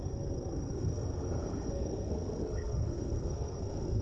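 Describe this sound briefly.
A continuous high-pitched insect trill over steady, low outdoor background noise.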